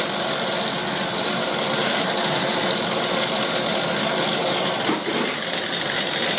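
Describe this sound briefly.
Metalworking factory machinery running steadily and loudly, with a continuous metallic clatter and rattle over the drone.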